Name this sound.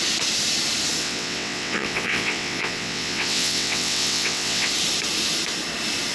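stylus tapping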